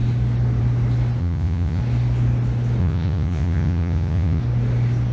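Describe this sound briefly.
A steady low machine hum, even in pitch and level throughout.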